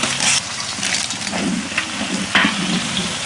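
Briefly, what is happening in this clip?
Sliced onions frying in hot oil in a large aluminium pot.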